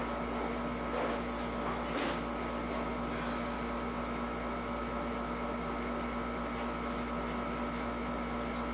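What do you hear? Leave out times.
Steady machine-like hum made of several fixed tones over a noisy bed.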